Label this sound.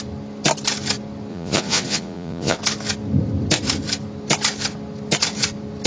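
foam dart blaster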